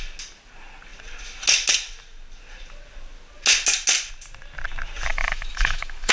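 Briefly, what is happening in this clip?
Airsoft guns firing.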